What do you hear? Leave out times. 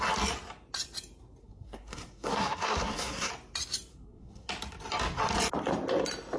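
A large kitchen knife cutting raw chicken breast on a glass chopping board.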